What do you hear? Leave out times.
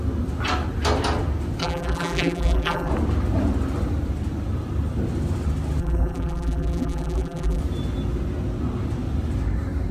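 Schindler traction freight elevator cab travelling up the hoistway: a steady low hum with a held tone from the drive, and scattered rattles from the cab and its mesh gate.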